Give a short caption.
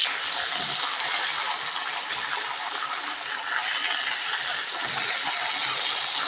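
Chicken breast pieces sizzling in a frying pan, a steady hiss.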